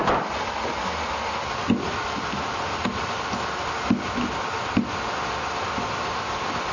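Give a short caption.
Hatchet blade chopping into a sawn wooden plank, about six separate blows.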